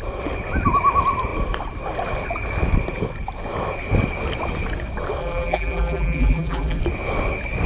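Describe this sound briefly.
Kayak paddling.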